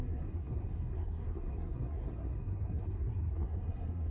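Low, steady rumble of an Amtrak Superliner passenger car rolling slowly, heard from inside the car, with a faint constant high whine above it.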